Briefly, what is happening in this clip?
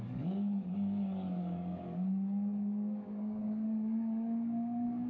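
Lamborghini Aventador's V12 engine pulling away at low revs.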